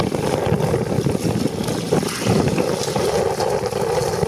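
Steady low rush of river water from rapids, with wind buffeting the microphone.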